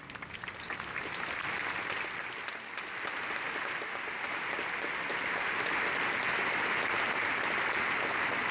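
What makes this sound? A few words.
crowd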